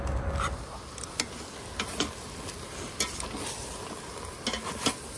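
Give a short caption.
Stew meat searing and sizzling in the pot of an electric pressure cooker.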